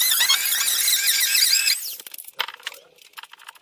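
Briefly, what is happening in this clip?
Angle grinder with a cutting disc slicing through a rusted steel outer sill: a high, squealing whine that wavers in pitch, in several cuts with short pauses between them.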